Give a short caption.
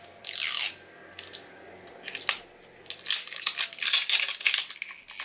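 Packaging being torn and crinkled off a new lipstick.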